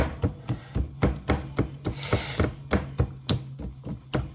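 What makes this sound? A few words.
rolling pin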